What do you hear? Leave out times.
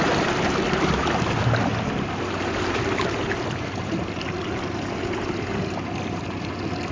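Water rushing and splashing along a boat's hull over the low, steady hum of an idling Suzuki outboard motor.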